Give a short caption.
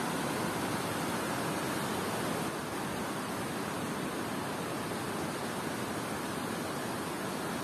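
Water pouring over a concrete dam spillway into a fast, churning river below: a steady, even rush of falling water with no let-up.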